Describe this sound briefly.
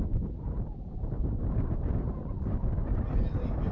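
Wind buffeting the microphone: a loud, uneven low rumble throughout.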